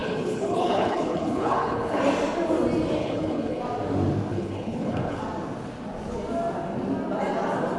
Berlin, Urbanstr., Nachbarschaftshaus - inner hall ambience
Sommerfest Nachbarschaftshaus (summer party at neighbourhood house), people of all ages from the neighbourhood gather here, the building also hosts a kindergarden. inner hall ambience.